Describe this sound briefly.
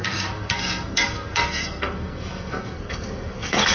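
Metal cooking utensils clinking against a pan.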